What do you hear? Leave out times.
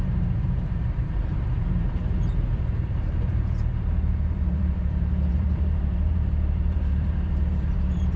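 Cummins ISX diesel engine of a 2008 Kenworth W900L running steady and low, heard from inside the cab as the truck rolls slowly.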